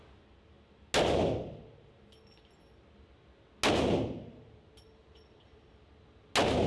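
Three shots from a .50 Action Express Desert Eagle pistol, evenly spaced about two and a half seconds apart, each a sharp loud crack that rings briefly off the walls of an indoor range.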